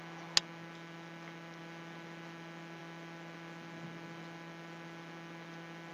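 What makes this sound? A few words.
electrical hum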